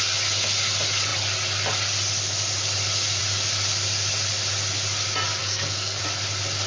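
Garlic and chicken pieces sizzling as they sauté in a stainless steel pot, stirred with a wooden spoon, with a couple of light knocks of the spoon against the pot. A steady low hum runs underneath.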